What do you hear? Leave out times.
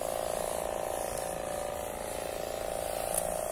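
Electric backpack sprayer's pump running continuously while herbicide sprays from the lance: a steady buzzing hum that wavers slightly in pitch, over a constant hiss.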